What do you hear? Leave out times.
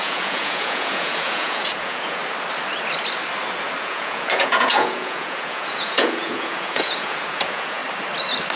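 Hot campfire coals and ash hissing steadily as water is poured on them to put the fire out.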